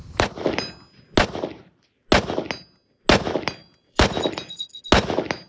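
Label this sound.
rifle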